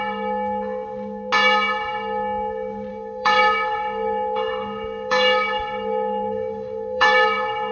Soundscapes > Urban
Subject : Recording the church bells in Gergueil. Date YMD : 2025 August 31. Sennheiser MKE600 with stock windcover. P48, no filter. A manfroto monopod was used. Weather : Probably windy and a not far from raining. Processing : Trimmed and normalised in Audacity.